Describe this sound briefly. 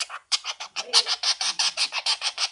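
Young woodpecker begging for food.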